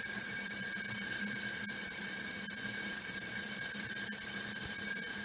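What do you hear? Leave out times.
Electric angle grinder with a cutting disc running and slicing slots into a firebrick: a steady high-pitched whine over a grinding hiss.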